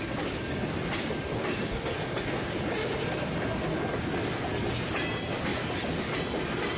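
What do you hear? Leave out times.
Freight train cars, tank cars and covered hoppers, rolling steadily past.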